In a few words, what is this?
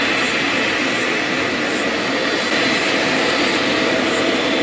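turboprop aircraft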